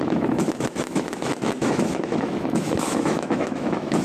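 Fireworks and firecrackers going off in a dense, irregular barrage: many overlapping sharp bangs and crackles, several a second.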